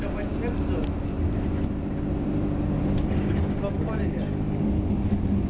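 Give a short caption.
Inside a moving London double-decker bus: steady engine and road rumble, with the engine's hum shifting in pitch now and then.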